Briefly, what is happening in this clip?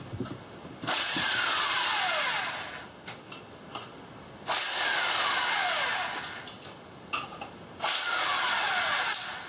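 Cordless impact wrench taking out the flywheel damper bolts on a Prius engine.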